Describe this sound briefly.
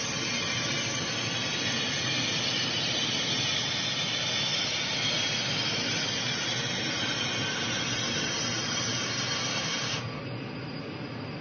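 CO2 laser cutting and engraving machine at work, its air assist and fans making a steady airy hiss.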